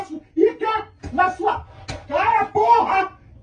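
Speech only: a woman shouting in short, angry bursts.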